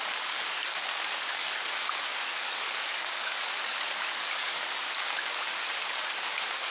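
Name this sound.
rain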